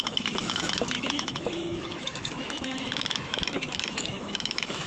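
Wood-carving chisel driven into a wooden relief panel by a mallet in a rapid, uneven series of light taps.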